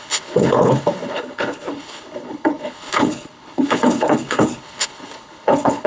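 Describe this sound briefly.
Wood being knocked.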